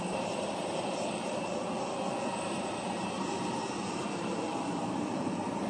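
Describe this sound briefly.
Jet aircraft noise at close range.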